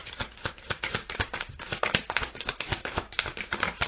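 A tarot deck being shuffled by hand: a fast, continuous stream of short, crisp card clicks.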